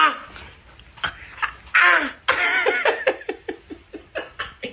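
A man yells out loudly twice in pain, each cry falling in pitch, as the cat on his shoulder hurts him; from about two and a half seconds in, quick bursts of laughter follow, fading toward the end.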